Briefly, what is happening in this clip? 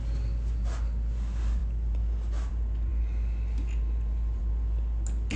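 Steady low rumble with a few scattered soft knocks and rustles, from a handheld camera being carried by someone walking across carpet.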